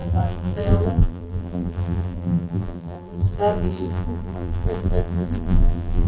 Tour at Fundacao Amalia Rodrigues Casa Museu